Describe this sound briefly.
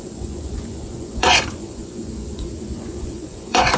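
Steel spoon clinking and scraping against a stainless steel compartment plate while serving curry.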